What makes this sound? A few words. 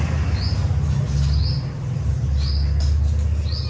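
motorcycle mirror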